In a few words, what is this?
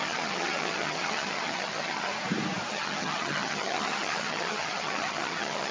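background noise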